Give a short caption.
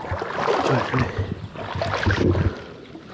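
Someone wading through shallow flooded rice-paddy water.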